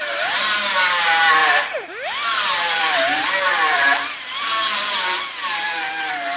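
Power grinder grinding the cut-off stub of a welded dent-pulling stud flush on a sheet-metal trunk lid. It makes a whine over a metallic grinding hiss; the whine wavers as it is pressed on and sags sharply in pitch about one and a half seconds in before picking back up.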